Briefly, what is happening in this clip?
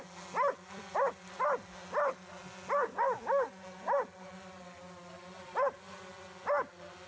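Vizsla barking over and over at a hovering quadcopter drone, in quick runs of short barks with a few short pauses, over the drone's steady rotor hum.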